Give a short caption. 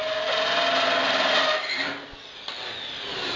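Cordless drill driving screws to fasten a metal electrical box to a table saw's steel stand, in several short runs, its motor whine rising and falling as each screw goes in.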